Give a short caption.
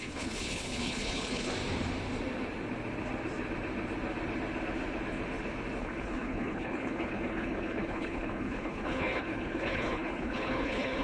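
Warsaw Metro 81-572 subway car standing at a station.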